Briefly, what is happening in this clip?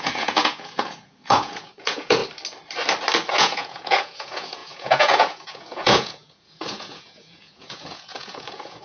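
Blue latex modelling balloons squeaking and rubbing against each other in rapid crackly bursts as they are twisted and bent, with short pauses between runs.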